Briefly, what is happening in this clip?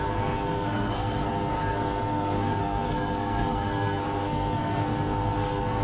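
Steady mechanical hum with several fixed pitches over a low rumble, unchanging throughout.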